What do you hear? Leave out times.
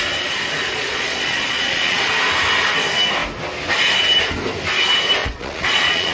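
Hot water extraction stair tool sucking water back out of stair carpet: a steady suction rush and hiss, with a whistling tone when the head is pressed to the pile. It drops out briefly several times between strokes.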